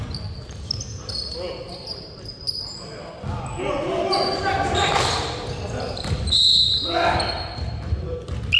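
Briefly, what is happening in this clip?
Basketball game in an echoing gym: the ball bouncing on the hardwood court and players' feet moving, with players calling out to each other.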